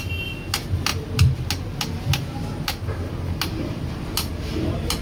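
Small screwdriver driving a screw into a laptop's plastic bottom access cover, giving a run of sharp, evenly spaced clicks, about three a second.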